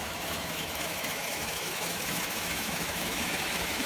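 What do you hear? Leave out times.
Prewar Lionel O gauge tinplate trains running on three-rail track: a steady rattle and rumble of wheels with an electric motor's hum.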